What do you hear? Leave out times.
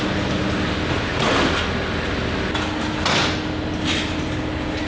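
Wooden pallet being handled among loaded flower trolleys in a truck.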